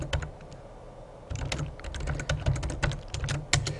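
Typing on a computer keyboard: a run of keystroke clicks, with a pause of about a second near the start before the typing picks up again.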